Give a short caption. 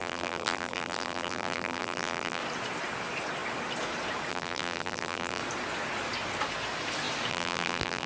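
Heavy rain falling steadily: an even hiss with scattered sharper drop hits.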